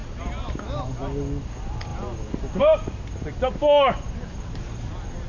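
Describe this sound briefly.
A softball bat striking a pitched ball with a single sharp crack, the loudest sound.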